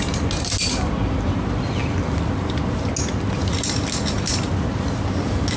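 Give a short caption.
Climbing gear clinking: quickdraws and carabiners jangling on a climber's harness as he moves, a scattering of short metallic clicks.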